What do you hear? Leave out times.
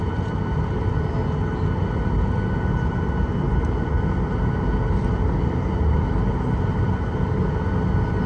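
Boeing 737-800's CFM56 jet engines heard from inside the cabin.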